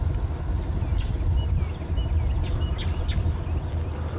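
Birds chirping in short, high calls scattered throughout, over a steady low rumble of wind on the microphone.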